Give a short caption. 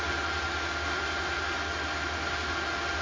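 Small induction heater running steadily while melting bronze in a graphite crucible: a constant low hum with a few steady high tones over an even noise.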